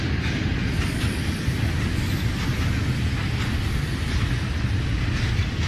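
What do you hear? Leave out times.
Train running on the track, a steady low rumble.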